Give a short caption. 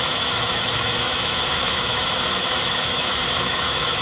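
Bridgeport 1 HP step-pulley milling head running steadily, spindle turning while the quill power feed drives the quill upward. It is a constant motor and gear hum with a steady high whine.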